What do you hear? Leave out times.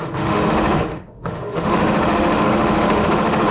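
Electric domestic sewing machine stitching in runs.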